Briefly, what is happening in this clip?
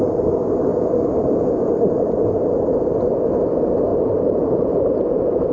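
Waterfall water rushing and splashing, a steady, even rush.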